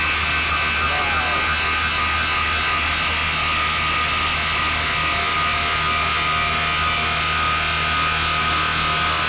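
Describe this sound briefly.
Milwaukee cordless impact driver hammering continuously at a steady pitch as it drives a long 10-inch screw into a wooden stump under heavy load.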